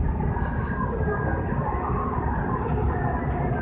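Osaka Metro 66 series subway train standing at the platform: a steady rumble and hum from its equipment, with faint wavering higher tones and a brief high whine about half a second in.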